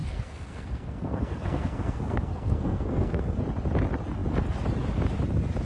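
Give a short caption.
Wind rushing and buffeting against the microphone of a moving car, over a steady low road rumble.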